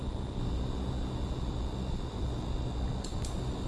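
Steady background noise: a low hum under an even hiss with a faint high whine, and two faint clicks about three and a quarter seconds in.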